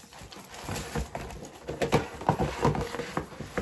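Cardboard gift box and its paper packaging being opened and handled: irregular rustling with light taps and knocks, busiest in the second half as the bag is lifted out.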